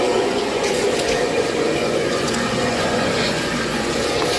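Steady hum of an airblown inflatable's built-in blower fan, with a few faint clicks.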